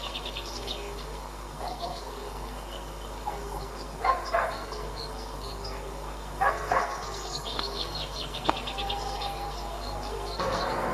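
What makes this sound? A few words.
electric train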